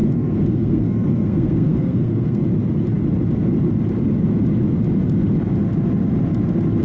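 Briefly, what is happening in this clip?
Steady drone inside the cabin of a Boeing 737-800: its CFM56 jet engines and air rushing past the fuselage, with faint thin tones coming and going.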